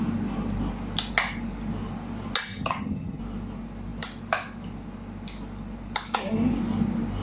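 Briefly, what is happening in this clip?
A spoon clicking against a plastic mixing bowl now and then, about eight sharp clicks at irregular intervals, as sliced squid is stirred in a marinade. A steady low hum runs underneath.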